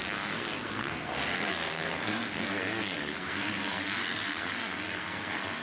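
Several 250cc four-stroke motocross bikes racing, their engines revving, the pitch climbing and dropping with the throttle, overlapping.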